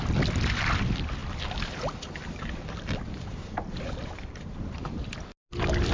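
Wind buffeting the microphone over water lapping around a kayak on choppy sea, with a few small clicks and knocks of gear being handled. The sound cuts out briefly near the end and resumes.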